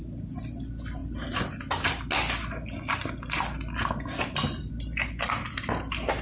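Dog chewing and biting pieces of hot-dog sausage and bread bun, with irregular chewing clicks. The clicks start about one and a half seconds in, and the loudest comes a little after two seconds.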